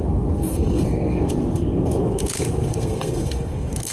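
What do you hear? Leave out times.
Long-handled loppers cutting through woody hydrangea stems.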